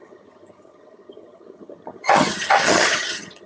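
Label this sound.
fabric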